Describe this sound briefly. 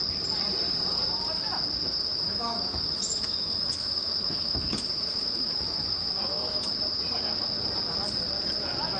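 Steady, high-pitched chorus of night insects, unbroken throughout.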